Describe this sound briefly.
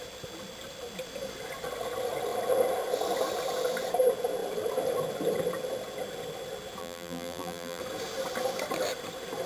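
Scuba diver's breathing heard underwater.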